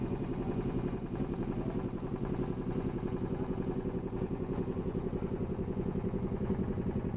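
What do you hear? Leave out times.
A wooden ferry boat's engine running steadily under way, a constant throbbing drone that holds one pitch.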